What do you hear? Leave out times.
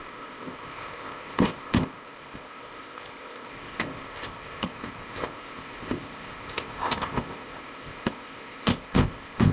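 Sharp plastic snaps and knocks as a 2008 Honda CR-V's front bumper cover is pressed and popped into its clips along the front.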